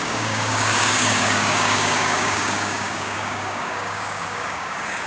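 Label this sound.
traffic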